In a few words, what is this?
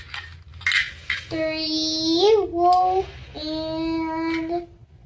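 child voice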